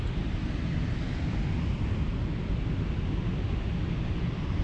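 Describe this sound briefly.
Steady rushing noise: wind buffeting the microphone over the distant roar of a large waterfall.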